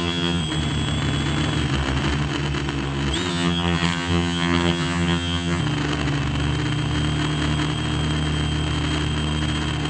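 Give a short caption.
Small radio-controlled aircraft's motors and propellers heard from the camera mounted on it: a steady high whine over a lower buzz.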